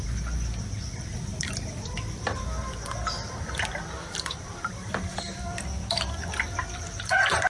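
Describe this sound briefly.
Thick homemade liquid laundry soap pouring from a plastic jug into a plastic basin, with scattered drips and splats.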